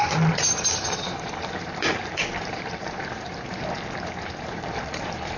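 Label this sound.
fork on eggshell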